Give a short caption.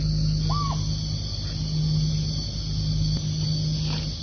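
Night-time tropical forest insect chorus, with a steady high buzz throughout.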